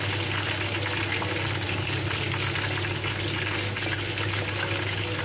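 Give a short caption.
Onion-and-tomato sauce simmering in a clay tajine, with a steady fine bubbling and crackling. A steady low hum runs underneath.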